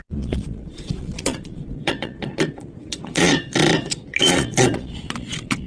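Makita cordless drill backing screws out of the underside of a car's rear bumper, run in two short bursts about three and a half and four and a half seconds in, with clicks and light metallic rattles of screws and handling in between.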